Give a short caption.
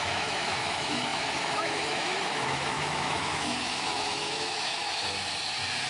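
KAMAZ dump truck tipping its bed and unloading gravel: a loud, steady rushing hiss with the truck running underneath.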